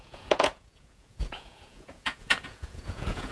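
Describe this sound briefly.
Clamp block of a nylon fuel line fitting tool being handled and undone: scattered sharp clicks and knocks of metal and plastic parts as its wing-nut clamp is loosened.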